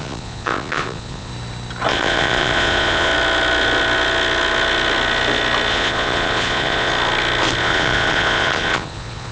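A few clicks as the portafilter is locked into the brew head of a Starbucks Barista home espresso machine. About one and a half seconds in, the machine's vibratory pump starts a steady hum, pushing hot water through the portafilter to warm it, and it cuts off sharply about seven seconds later.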